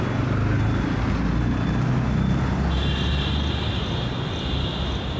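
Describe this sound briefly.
Outdoor ambience.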